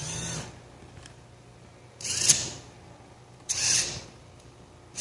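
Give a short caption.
Hobby servo motors of a small robotic arm whirring in short spurts as the joints move.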